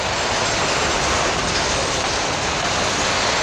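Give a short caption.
Freight wagons rolling past close by: a steady rumble and rattle of steel wheels on the rails, broken by irregular sharp clacks as the wheels cross rail joints.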